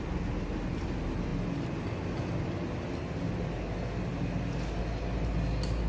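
Steady low rumbling background noise, growing slightly louder near the end, with a few faint clicks.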